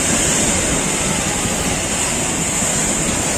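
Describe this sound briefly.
Ocean surf breaking and washing up a sandy beach, a steady rush of water, with wind buffeting the microphone.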